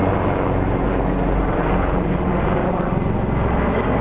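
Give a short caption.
Car on the move: steady engine and road noise.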